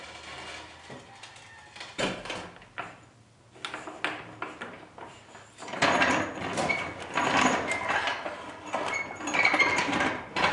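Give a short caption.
Hydraulic floor jack being let down under a cast-iron wood cook stove: a steady hiss with scattered clicks.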